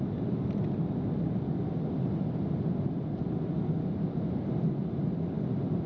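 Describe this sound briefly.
Steady low drone inside an Airbus A330-300's cabin in flight: engine and airflow noise heard from an economy seat.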